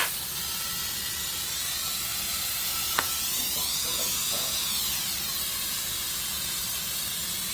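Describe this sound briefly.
Garden hose spray nozzle hissing steadily as its water jet hits a scuba tank and the wet concrete, rinsing off paint remover, with a few brief clicks along the way.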